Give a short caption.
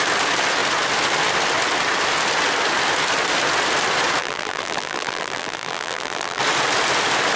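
Tropical rain falling steadily, a dense, even hiss with no breaks.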